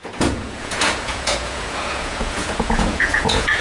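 A few sharp clicks and knocks in a small room: three about half a second apart in the first second and a half, then a quieter stretch with two more near the end.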